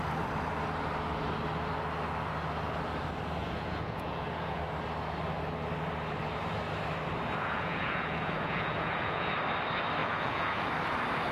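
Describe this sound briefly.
Airbus A330 airliner's Rolls-Royce Trent 700 turbofans on final approach to land.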